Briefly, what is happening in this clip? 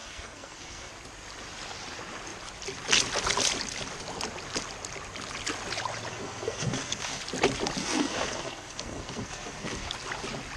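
River water rushing and splashing against a kayak's hull as it drifts through choppy, fast-moving water, with irregular slaps of water against the boat.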